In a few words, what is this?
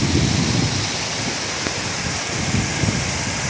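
waterfall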